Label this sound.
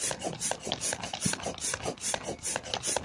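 air pump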